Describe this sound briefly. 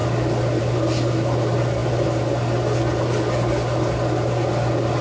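Panasonic 16 kg top-load washing machine on its spin cycle with a load of wet towels.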